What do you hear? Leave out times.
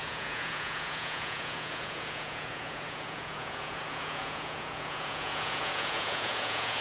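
Traffic passing on a slushy, snow-covered road.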